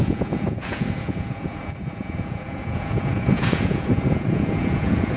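Gusting wind buffeting the microphone over a steady high-pitched whine from a parked Airbus A320.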